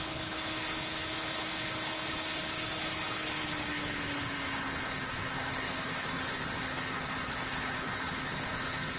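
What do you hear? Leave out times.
Brushless NTM 2836 1200kv outrunner motor spinning a 10x5 APC propeller on a flying wing in flight.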